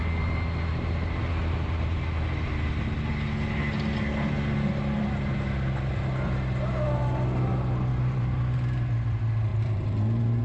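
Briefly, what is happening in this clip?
Engine of an off-road side-by-side running steadily at a moderate speed.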